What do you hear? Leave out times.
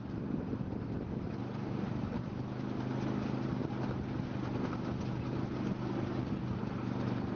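Miniature train's engine running with a steady hum as the ride rolls along.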